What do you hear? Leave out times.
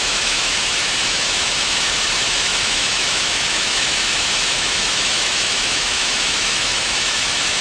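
Steady, unbroken hiss of escaping steam from a standing steam locomotive, with no exhaust beats, so the engine is not moving.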